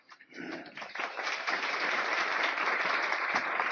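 Audience applauding. The clapping starts about a second in and quickly swells to a steady level.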